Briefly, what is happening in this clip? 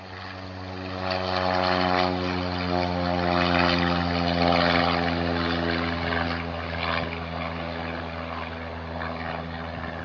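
Airbus A320 airliner's jet engines heard at a distance: a steady low hum under a rushing roar.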